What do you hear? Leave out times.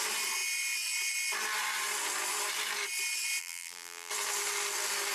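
A tap being turned by hand in a tap wrench, threading a hole in a small steel part: faint scraping clicks.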